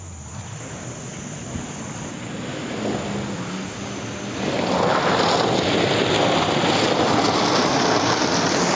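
A rally car on a gravel stage approaching with its engine running hard. About halfway through it arrives and slides past, with a loud hiss of gravel sprayed from its tyres over the engine noise.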